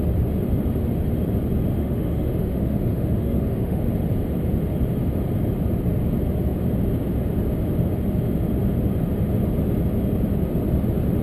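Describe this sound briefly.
Steady low rumble of road and engine noise inside a Hyundai sedan's cabin as it drives along a highway.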